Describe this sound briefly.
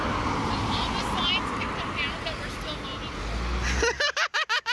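Road traffic noise from passing cars.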